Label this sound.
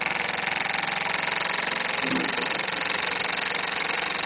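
steam engine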